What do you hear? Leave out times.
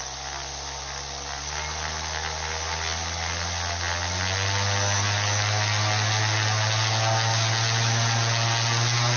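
Homemade 320 kV brushless outrunner motor turning a 21x10 propeller.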